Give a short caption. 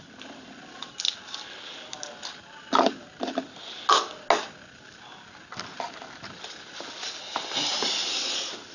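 Plastic containers and small glitter jars being picked up, moved and set down on a tabletop: a series of sharp knocks.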